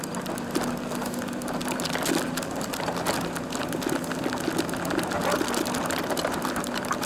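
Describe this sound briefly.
Inside a van's cabin as it rolls slowly over rough pasture: the engine runs with a low steady hum, and frequent small rattles and clicks come from the van body.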